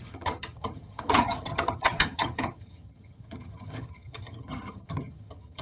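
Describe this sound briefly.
Milwaukee Fuel cordless impact driver in several short runs, driving the screws that fasten the cover onto a metal junction box, with light clicks and handling of the metal box between runs.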